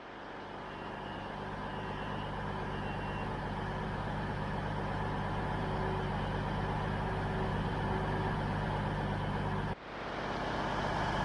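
Underfloor diesel engines of a Class 221 Super Voyager idling at the platform: a steady low hum with several fixed tones. It fades in, breaks off sharply about nine and a half seconds in, then fades in again.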